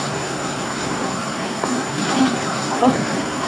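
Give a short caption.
Steady high-pitched insect drone, a thin unbroken tone, with a few faint short clicks and rustles over it.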